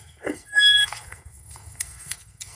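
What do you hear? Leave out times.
Handheld Nokta pinpointer beeping.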